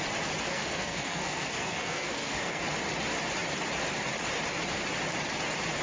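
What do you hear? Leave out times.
Steady rain falling on garden plants and puddled ground, an even hiss with no single sound standing out.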